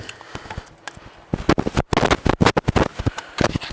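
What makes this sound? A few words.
hammer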